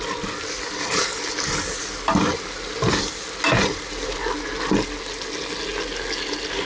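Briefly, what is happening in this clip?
Wooden spoon stirring cuttlefish and spinach sautéing in a stainless steel pot over a faint sizzle, with irregular knocks of the spoon against the pot.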